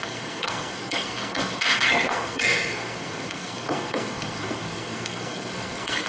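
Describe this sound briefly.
Small clicks, taps and light scraping of metal tweezers and a small metal hinge nut against a laptop's plastic case, as the nut is worked back into its mount.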